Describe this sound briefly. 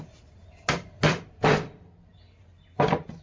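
Irregular sharp knocks of a hand tool striking wood in woodworking, often in quick groups of two or three.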